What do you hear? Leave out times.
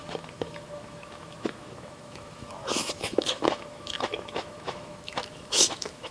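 Close-miked chewing and wet mouth sounds of a person eating a soft cream-layered persimmon crêpe cake, with many sharp irregular clicks and smacks.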